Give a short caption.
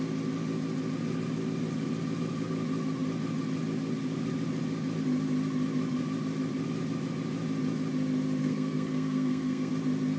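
2003 Yamaha YZF-R6's inline-four engine idling steadily through a Leo Vince carbon aftermarket exhaust.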